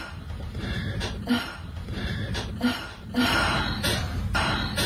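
A woman gasping and breathing heavily: a run of short, breathy puffs about a second or so apart, with one longer breath in the middle.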